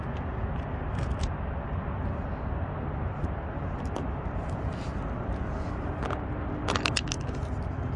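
A new T/A's engine idling steadily, heard at the exhaust tip as an even low rumble, only partly cold. Scattered clicks and rubbing from the phone being handled come about a second in and again near the end.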